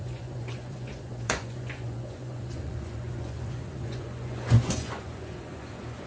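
Metal ladle knocking and clinking against a stainless steel wok while stirring water spinach boiling in the pan: a knock about one and a half seconds in, a louder double knock near the five-second mark and a lighter one near the end. A steady low hum runs underneath.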